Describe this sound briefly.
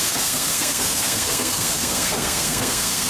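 Pennsylvania Railroad B4 0-6-0 steam locomotive 643 running with a train: a steady, loud hiss of steam and exhaust.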